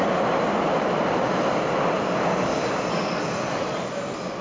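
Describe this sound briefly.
Bucharest Metro Line M1 train running through a tunnel, heard inside the carriage as a loud, steady rumble and rush of wheels on rails.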